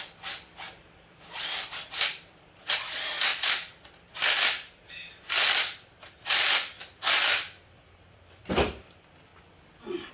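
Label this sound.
power tool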